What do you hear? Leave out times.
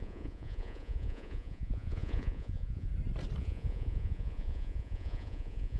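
Wind buffeting an action camera's microphone, with tyres rumbling over a dirt track and the mountain bike rattling as it rolls downhill.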